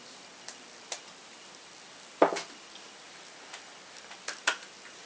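Light clicks of a spinning pen knocking against the fingers, then a louder clatter as the pen lands on the board about two seconds in. A few more light taps follow near the end.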